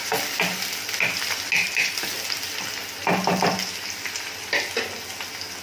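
Wooden spatula scraping and knocking against a steel kadhai while chopped onions are stirred in hot oil, over a steady sizzle. The onions are frying soft in a tempering of mustard seeds, green chillies and curry leaves. The knocks come irregularly and thin out near the end, leaving a softer sizzle.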